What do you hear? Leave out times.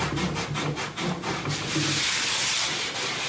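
A cloth rubbed back and forth across a tabletop, wiping up small spills.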